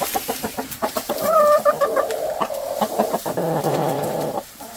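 Chickens clucking, with one long drawn-out call lasting a few seconds in the middle, over scattered light ticks and scuffs.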